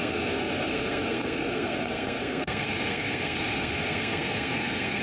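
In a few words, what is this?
rushing water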